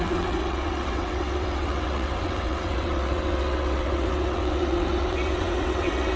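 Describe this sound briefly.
Heavy diesel engine running steadily.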